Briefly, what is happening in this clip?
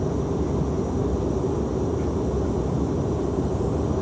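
Steady cabin drone inside a climbing Bombardier CRJ-700 regional jet: its two rear-mounted General Electric CF34 turbofans at climb power and the airflow over the fuselage. It is an even, unbroken hum with a held mid-low tone.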